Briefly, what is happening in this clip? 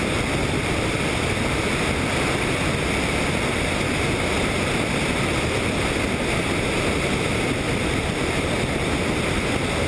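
Helicopter in flight, heard as a steady, unchanging rush of engine, rotor and air noise.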